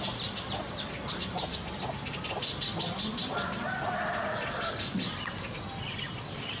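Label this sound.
chicken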